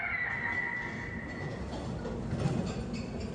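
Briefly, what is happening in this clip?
Haunted-house dark-ride car rattling and clacking along its track.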